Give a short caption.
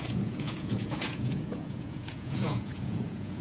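A small cutter knife picking and cutting at a cloth-wrapped amulet bundle tied with string, with cloth and string being handled and three sharp clicks spread through, over a low background murmur.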